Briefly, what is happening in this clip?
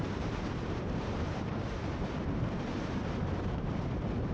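Wind buffeting the microphone over the rumble and rattle of a downhill mountain bike rolling fast over a rough dirt and gravel trail.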